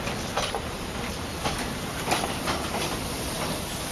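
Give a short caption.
Passenger train rolling slowly past at close range: a steady low rumble from the steel wheels, with irregular clicks and clanks as the coach's wheels pass over the rail joints of a short steel girder bridge.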